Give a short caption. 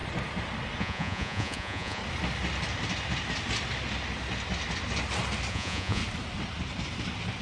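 Passing train: a steady rumble with scattered clicks.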